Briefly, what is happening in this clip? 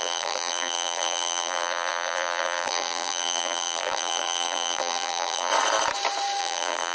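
Electric cable-stripping machine running with a steady whine as single-core aluminium-armoured cable is fed through it, with occasional sharp knocks.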